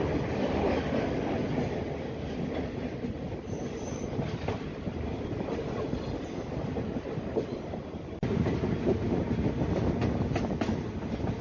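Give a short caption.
Moving passenger train heard from an open carriage window: a continuous rumble and rattle of the coaches, with repeated sharp clicks of the wheels over the rails.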